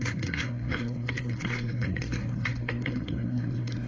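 A cat chewing dry kibble: irregular crisp crunches, with a quick run of the loudest ones near the end. A steady low hum runs underneath.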